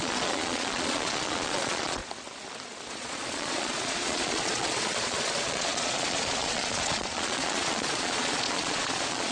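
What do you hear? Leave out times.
Heavy rain falling steadily on an umbrella held over the microphone and on the wet path.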